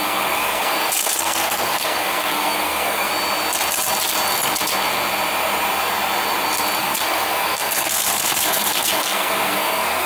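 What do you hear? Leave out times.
Hart bagless upright vacuum cleaner running steadily over carpet, with a steady motor whine.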